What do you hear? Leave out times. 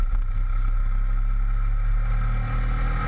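Honda VFR800 V-TEC's V4 engine running under way, its note rising and falling several times with throttle and gear changes, over a steady low wind rumble.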